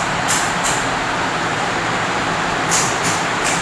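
Steady background hiss with five brief, soft high swishes, two in the first second and three close together near the end.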